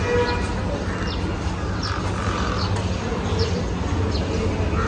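Birds chirping outdoors, short high calls repeating about every half second, over a steady low hum.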